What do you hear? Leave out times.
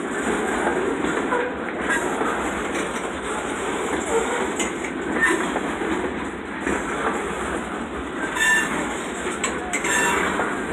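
Freight train boxcars rolling past at close range: a steady rumble of steel wheels on the rails with irregular clicks as the wheels pass over the rails and crossing.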